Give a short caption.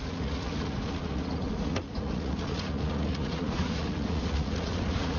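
Steady road and engine noise of a car driving through heavy rain, heard from inside the cabin, with a low rumble under a dense rain-and-tyre hiss.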